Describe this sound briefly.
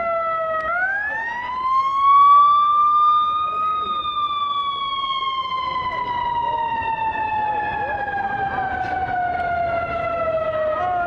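Emergency vehicle siren wailing in slow rising and falling sweeps: a rise, a fall.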